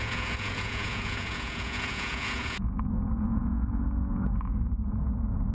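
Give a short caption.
Noble M400's twin-turbo V6 pulling the car along.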